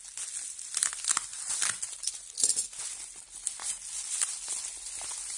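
Bubble wrap crinkling and rustling as it is pulled apart and unwrapped by hand, with irregular sharp crackles throughout.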